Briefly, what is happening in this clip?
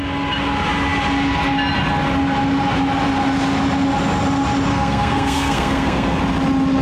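Model coal train rolling past, a steady rumble and clatter of the hopper cars' wheels on the track.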